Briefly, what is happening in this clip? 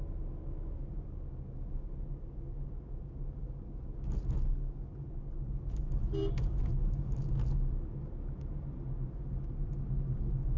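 Car driving on a paved road, heard from inside the cabin: a steady low rumble of engine and tyre noise.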